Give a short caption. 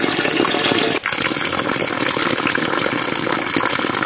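Water pouring and splashing steadily as rice is rinsed.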